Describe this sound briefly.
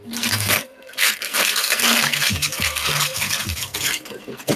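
Plastic wrapping crinkling and rustling in irregular bursts as it is handled and pulled off a packaged item, with brief pauses.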